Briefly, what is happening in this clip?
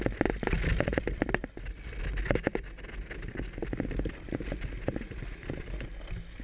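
Onboard vehicle noise during a drift run: a steady rumble of wheels on the road with wind buffeting, under constant irregular clattering and crackling knocks.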